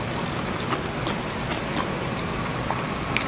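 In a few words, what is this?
nose wiping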